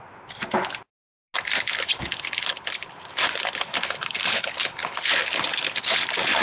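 Wrapper of a trading-card pack being torn open and crinkled by hand: a run of irregular crackling and tearing rustles, starting about one and a half seconds in.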